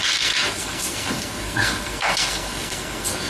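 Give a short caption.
Hand-lever T-shirt heat press being worked.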